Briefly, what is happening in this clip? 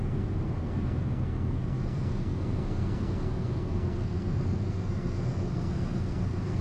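John Deere S670 combine running steadily under harvest load, heard from inside its cab as a deep, even drone.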